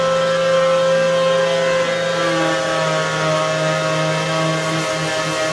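Cordless DeWalt random orbital sander running, its pad sanding the stained faces of raised carved wood letters back to bare wood. A steady motor whine with a low hum that pulses slightly near the end.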